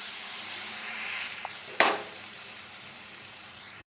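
Onion-tomato masala sizzling and frying in a non-stick pan as it is stirred with a wooden spatula, with one sharp knock about two seconds in. The sound cuts out completely for a moment near the end.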